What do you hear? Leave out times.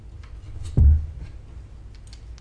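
Hands working on a bare motherboard: a heatsink being pressed onto the chipset and screws driven into the Slot 1 retention bracket with a hand screwdriver, giving scattered clicks, taps and knocks.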